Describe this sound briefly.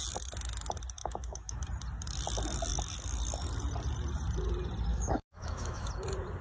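Small birds chirping and singing, with a steady low wind rumble on the microphone and a few faint scattered clicks.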